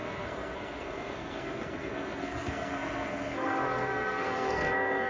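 Sound system of an MTH Gauge One SD70ACE model diesel locomotive: a steady running rumble, then the horn sounding about three and a half seconds in, a chord of several notes held on.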